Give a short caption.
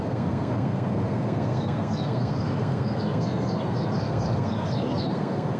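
Steady rush of wind across the microphone.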